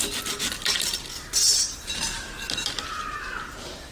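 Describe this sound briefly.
Hacksaw cutting through white PVC pipe.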